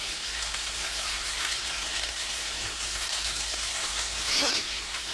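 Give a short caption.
Food sizzling steadily in a hot pan on the stove.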